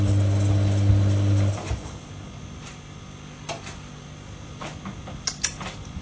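Front-loading washing machine running with a steady low hum that cuts off abruptly about one and a half seconds in, followed by a few faint clicks.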